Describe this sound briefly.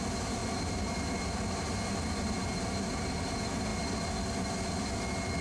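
Cessna Citation Sovereign's twin Pratt & Whitney Canada PW306C turbofans running steadily at low power on the runway: a constant high whine over a low rumble, with no spool-up.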